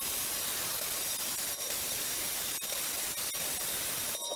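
A PrimeWeld CT-520D plasma cutter cutting through thick propane-tank steel: a steady loud hiss of the air jet and arc, with a faint steady whine in it. It breaks off briefly near the end, then picks up again.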